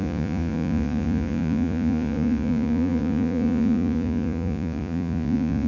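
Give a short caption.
Large marine diesel machinery in a ship's engine room running steadily.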